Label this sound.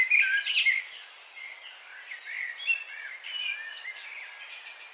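birds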